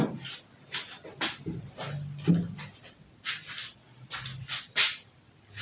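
Whiteboard eraser wiped across the board in quick strokes: a rapid string of short swishes, about fifteen, the loudest about four and a half seconds in.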